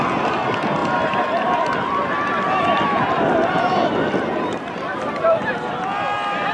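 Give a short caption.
Many overlapping voices of ultimate frisbee players and sideline teammates shouting and calling out across an open field, none of it clear speech.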